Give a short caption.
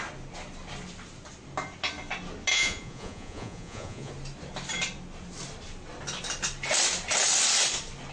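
Light clicks and clinks of metal parts being handled on a bare motorcycle engine.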